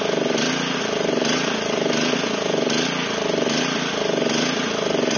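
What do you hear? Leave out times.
Honda GX160 single-cylinder four-stroke engine running steadily.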